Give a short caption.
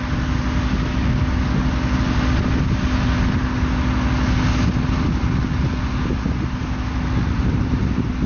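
Case CX130D long-reach excavator's diesel engine running steadily with a constant hum while the machine digs.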